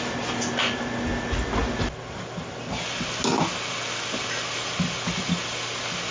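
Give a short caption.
Ground beef sizzling in a frying pan, a steady hiss.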